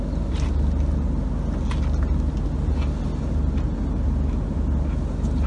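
Steady low hum inside a parked car, with a few faint soft clicks and rustles as a burger is bitten into and chewed.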